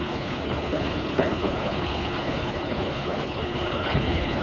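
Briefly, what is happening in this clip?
Kintetsu express electric train running at speed, heard from inside the carriage: a steady rumble of wheels on rail with scattered clicks over rail joints.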